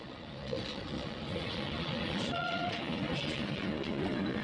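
SM42 diesel shunting locomotive passing close, its engine running and wheels rumbling on the rails, growing louder over the first two seconds. About halfway through a brief high tone sounds, along with a few sharp clicks.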